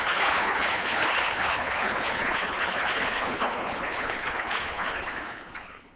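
Congregation applauding, the clapping fading out near the end.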